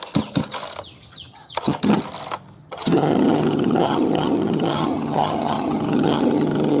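Starkut 22-inch two-stroke petrol chainsaw being pull-started: a few sharp pulls on the starter cord, then the engine catches about two and a half seconds in. It runs loudly, revving up and down on the throttle.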